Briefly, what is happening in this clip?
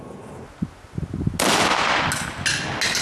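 Zastava M59/66 semi-automatic rifle (7.62×39 mm) firing.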